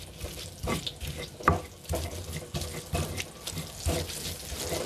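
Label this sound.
mortar and pestle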